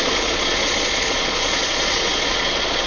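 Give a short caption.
Fire truck's engine idling steadily, heard from inside the cab.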